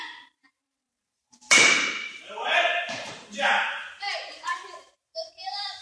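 A single sharp crack about two seconds in: a youth baseball bat hitting a ball. Children's voices follow it.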